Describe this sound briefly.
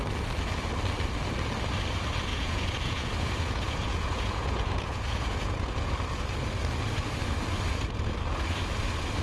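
Freefall wind rushing over a helmet-mounted camera's microphone, a loud, steady rumble with no letup.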